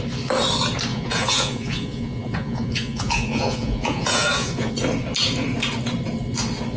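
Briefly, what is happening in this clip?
Metal spoon and chopsticks clinking and scraping against a stainless steel bowl while eating, in many short, irregular clicks.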